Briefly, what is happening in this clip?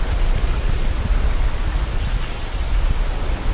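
A steady rushing noise, heaviest in a deep low rumble, with no clear rhythm or pitch.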